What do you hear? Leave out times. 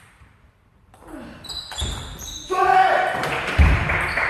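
Table tennis ball clicking off rackets and the table in a rally.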